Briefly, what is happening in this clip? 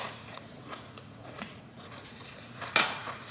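A crunchy puffed rice cake with a soft cheese spread being bitten and chewed.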